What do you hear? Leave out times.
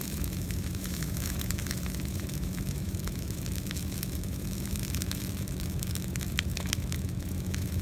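Brush pile of green interior live oak branches burning, crackling and sizzling with scattered sharp pops.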